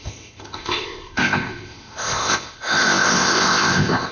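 Amcraft red V-groove tool cutting fiberglass duct board along a layout square: a few light knocks and rubs as it is set against the square, then about a second and a half of steady rasping hiss as the blades are pushed through the board.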